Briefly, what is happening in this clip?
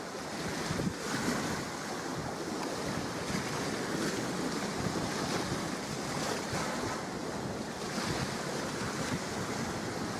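Strong wind buffeting the camcorder's microphone, over the wash of small choppy waves. It runs steady.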